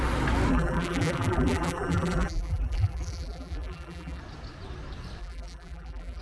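Loud outdoor city-street noise with a heavy low rumble. It cuts off abruptly about two seconds in, leaving a much quieter open-air background with a few faint high chirps.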